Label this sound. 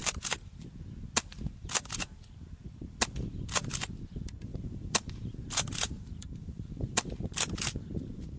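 airsoft shotgun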